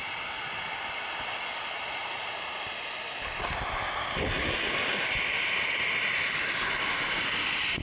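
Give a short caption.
Homemade potassium nitrate and sugar rocket motor burning with a steady, loud hiss.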